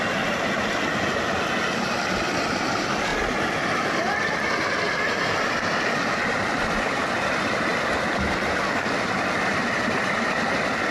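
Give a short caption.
Creek water pouring over a small rocky cascade.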